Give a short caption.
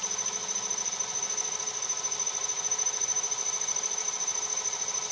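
Metal lathe taking a facing cut across the inner side of a 1/8-scale brake drum, the cutting tool giving a steady high-pitched squeal over the machine's running hum.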